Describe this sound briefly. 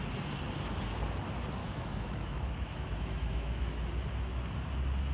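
Steady traffic noise from vehicles passing on a rain-wet road, a continuous tyre hiss.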